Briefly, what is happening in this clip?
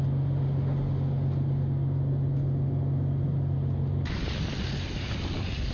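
Steady low drone of a fishing trawler's engines and deck machinery.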